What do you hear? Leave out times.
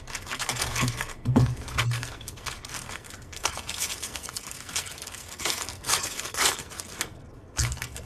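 Foil wrapper of a 2016 Bowman Draft super jumbo baseball card pack crinkling and tearing as it is ripped open by hand.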